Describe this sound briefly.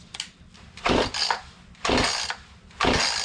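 Stihl chainsaw being pull-started.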